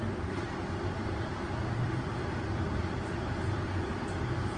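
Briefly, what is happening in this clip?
Toronto Line 1 subway train running between stations, heard from inside the car: a steady, loud low rumble.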